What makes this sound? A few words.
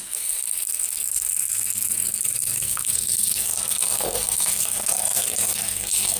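water tap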